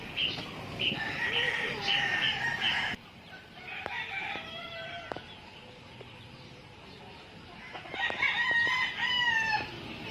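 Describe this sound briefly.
Chickens calling.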